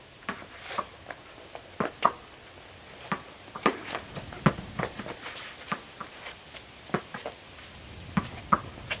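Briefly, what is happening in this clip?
Tennis rally with junior rackets on a concrete patio: a series of sharp, irregular pocks as the ball is struck by the strings and bounces on the concrete.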